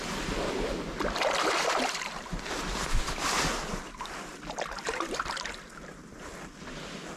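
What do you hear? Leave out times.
Water splashing and sloshing in irregular bursts.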